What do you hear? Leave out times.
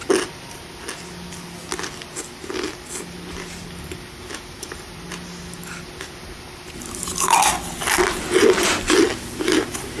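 Chunks of cornstarch being bitten and chewed close to the microphone.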